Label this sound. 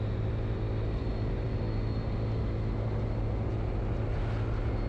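vehicle engine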